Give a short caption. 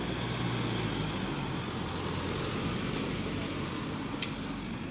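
Mercedes-Benz Sprinter ambulance driving past, its engine and tyre noise swelling as it comes close and fading as it moves away, with no siren. A couple of sharp clicks late on.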